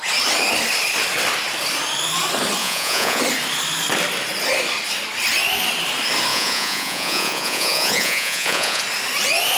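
Two Pro Modified R/C monster trucks launching and racing: their motors whine, rising and falling in pitch again and again, with tyres squealing on the smooth concrete floor. It starts suddenly just after the beginning.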